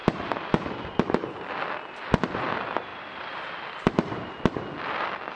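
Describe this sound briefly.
A starmine fireworks barrage: many sharp bangs of launches and bursting shells in quick succession.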